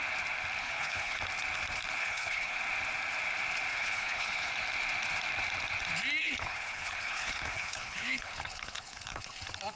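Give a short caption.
Wheels of a dryland dog-training cart pulled by a husky team rolling fast over a dirt forest trail.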